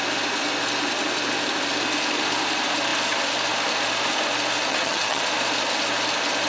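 Eiki NT 16mm film projector running in rewind, its motor and mechanism giving a steady mechanical whir as the film winds back onto the front reel.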